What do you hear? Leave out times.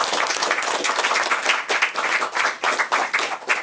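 A small group applauding with many hands clapping.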